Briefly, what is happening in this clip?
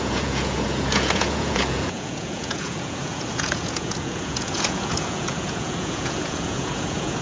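Steady outdoor background hiss with a few faint, light clicks and taps from bamboo poles and lashings being handled.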